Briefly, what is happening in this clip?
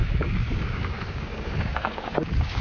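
Mountain bike descending a dry dirt singletrack: tyres running over loose gravel and the bike rattling and clattering over bumps, over a steady low rumble of wind on the microphone.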